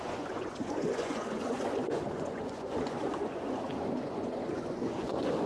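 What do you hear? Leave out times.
Water sloshing and lapping, rising and falling in slow swells, with wind on the microphone.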